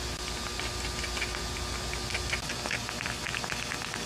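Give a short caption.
Wooden stir stick clicking and scraping against a small plastic cup while mixing epoxy.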